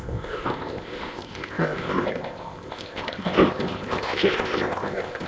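Double-bladed kayak paddle dipping into the river stroke after stroke, with water splashing and gurgling around the blades. There is a short gust of wind on the microphone at the start.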